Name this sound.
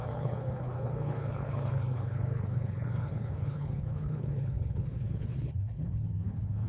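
race truck engine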